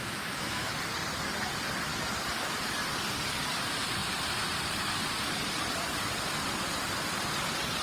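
Steady hiss of splash-pad fountain jets spraying and splashing water.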